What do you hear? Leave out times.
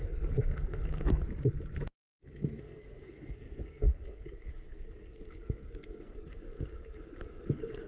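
Muffled underwater noise picked up by a submerged camera: a steady low rush of water with many scattered sharp clicks and knocks.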